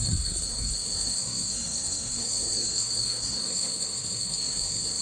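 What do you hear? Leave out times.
Cicadas droning in a steady, high, unbroken chorus over a low rumble.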